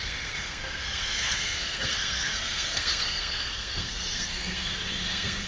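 Radio-controlled off-road model cars racing on the track, heard faintly as a high, shifting whine of motors and tyres. A low steady hum comes in about four seconds in.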